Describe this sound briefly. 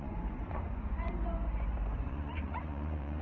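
City bus in motion, heard from a seat inside.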